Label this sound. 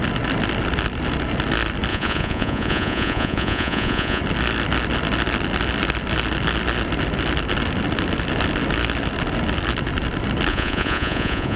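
wind noise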